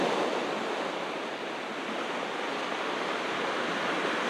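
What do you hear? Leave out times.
Ocean surf breaking on a beach.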